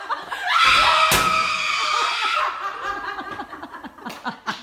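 A woman's long, high scream starts about a second in, with a sharp bang from a metal locker door just after it begins. It then breaks into women laughing, as people are found hiding inside the lockers.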